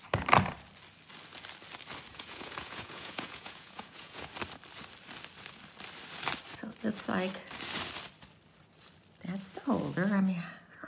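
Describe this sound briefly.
Paper and cardboard packaging being handled and opened: crinkling and tearing.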